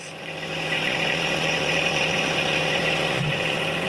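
John Deere 1025R compact tractor's three-cylinder diesel engine running steadily while its hydraulics work the loader off its mount. The sound builds over the first second, then holds steady.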